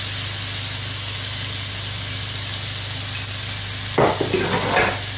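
Rice and garlic frying in a nonstick pan, a steady sizzle. About four seconds in, a sharp knock starts a run of quick clicks and taps against the pan.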